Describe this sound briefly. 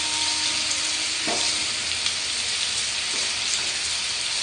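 Par-boiled potato chunks sizzling as they fry in mustard oil in a non-stick kadai, with a steady hiss and scattered knocks and scrapes from a wooden spatula stirring them against the pan.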